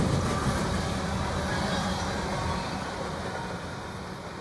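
Freight train's open-top hopper cars rolling past on steel rails, a low rumble that fades steadily as the end of the train passes and draws away.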